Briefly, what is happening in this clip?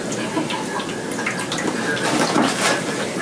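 Paper towels being ripped and shredded by a Savannah cat tearing at a roll, heard as short bursts of tearing and rustling.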